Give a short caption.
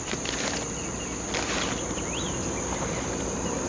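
Insects droning as one steady high-pitched tone, with a few scattered clicks and knocks.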